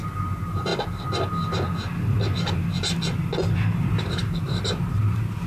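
A pen scratching on paper as a word is written by hand in short, irregular strokes, with one sharper tap of the pen a little past halfway. A steady low hum runs underneath.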